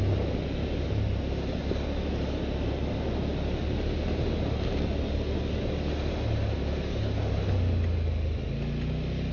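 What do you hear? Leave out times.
2011 Polaris Sportsman 850 Touring ATV's 850 cc parallel-twin engine running while riding a gravel trail.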